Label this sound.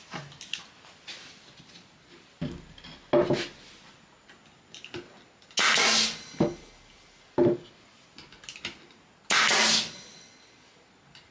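nail gun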